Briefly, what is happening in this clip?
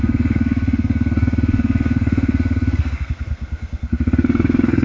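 Honda Rincon ATV's single-cylinder four-stroke engine running steadily on the throttle.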